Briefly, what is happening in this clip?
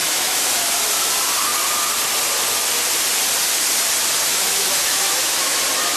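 Steady rushing of falling water from an artificial rock waterfall, with faint voices of a crowd underneath.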